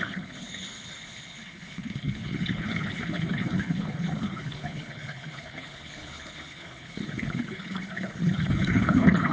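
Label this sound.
scuba bubbles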